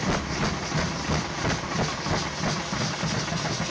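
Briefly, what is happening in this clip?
Nasik dhol band playing.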